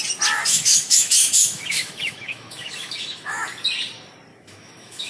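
Birds chirping outdoors: a quick run of short, high chirps in the first two seconds, then a few scattered calls.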